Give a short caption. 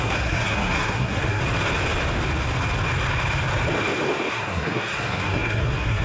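Airbus A320-family airliner's jet engines spooling up for takeoff.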